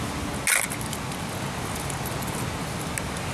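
Fishing lures and their metal treble hooks clinking against a plastic tackle box as one is picked out, with one short sharp clatter about half a second in and a faint click later.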